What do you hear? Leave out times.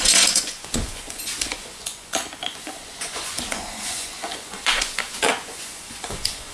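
Loose plastic LEGO pieces clicking and clattering as they are picked through and handled on a tabletop.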